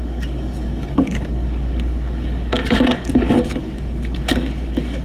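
Handling noises: black work pants and a paper tag being handled, with scattered short rustles and light clicks. The loudest cluster comes about three seconds in, and another brief one about a second later.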